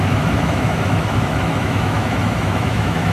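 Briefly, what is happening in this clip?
Homemade magnet-driven crankshaft machine running under its small DC electric motor: a continuous mechanical hum with steady low tones under a whirring hiss.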